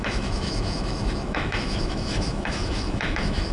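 Chalk writing on a chalkboard: faint, irregular taps and scratches of the chalk stick against the board as words are written, about six sharp clicks in all.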